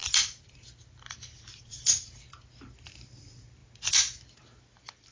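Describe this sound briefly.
Chris Reeve Large Sebenza 31 folding knife worked open and shut again and again.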